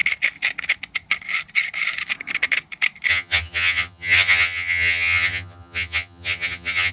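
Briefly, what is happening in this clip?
Screwdriver tip scraping and scratching crud out of the body of a Massey Ferguson 35X tractor's mechanical fuel lift pump, in quick irregular strokes.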